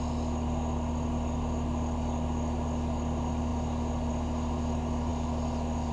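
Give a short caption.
Insects chirping.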